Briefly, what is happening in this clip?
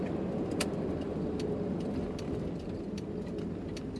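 Steady engine and road noise heard inside the cab of a 1989 Chevrolet Scottsdale GMT400 pickup driving over a bumpy road, with a few light clicks and rattles from loose items on the passenger side, which might be the jack and spare-tire hardware.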